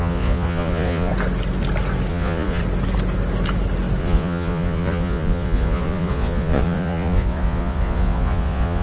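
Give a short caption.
River water lapping and flowing against a muddy bank, under a steady high-pitched tone, with a few small clicks and crumbles from fingers breaking apart wet rock and mud.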